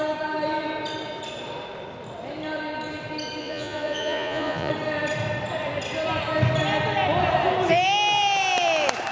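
Handball play in a large hall: the ball bouncing on the wooden floor under sustained overlapping shouts and calls. Near the end, one loud call rises and falls as a goal goes in.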